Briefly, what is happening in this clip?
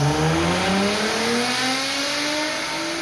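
2018 Nissan GT-R's twin-turbo 3.8-litre V6 making a full-throttle pull on a chassis dyno.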